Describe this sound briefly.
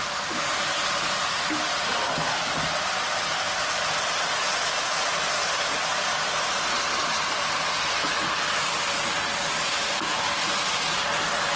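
Mutton pieces frying on chopped onions in a hot pot and being stirred with a wooden spoon.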